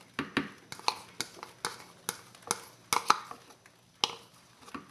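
Metal spoon scraping and tapping against a small bowl while scooping out thick, nearly set chilled cream into a stand mixer's bowl: a run of irregular clicks and short scrapes.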